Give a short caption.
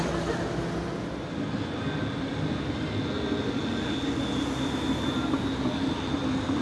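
Mercedes-AMG A45 Edition 1's turbocharged four-cylinder, breathing through a custom aftermarket exhaust, running loud as the car drives.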